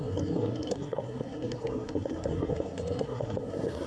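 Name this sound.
aquarium water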